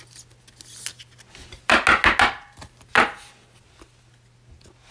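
Trading cards being handled, faint shuffling, then a quick cluster of sharp taps and clacks about two seconds in and one more a second later, as the cards and a plastic card holder are knocked together.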